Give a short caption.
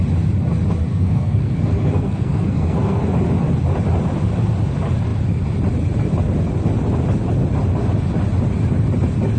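Passenger train running at speed, a loud, steady low rumble of wheels and carriage, heard from inside the carriage.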